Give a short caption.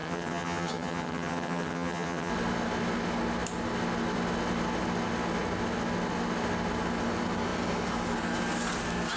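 A steady electrical hum with a stack of fixed tones, with a few faint clicks and taps scattered through it.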